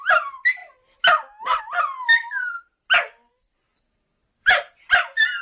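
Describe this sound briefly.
Dachshunds howling.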